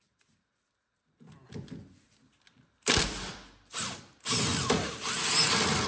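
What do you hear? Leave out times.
Impact wrench undoing a 17 mm suspension bolt.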